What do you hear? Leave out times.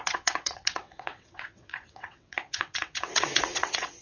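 Plastic spoon stirring a thick, creamy paste in a small glass bowl: rapid faint clicks and scrapes of the spoon against the glass.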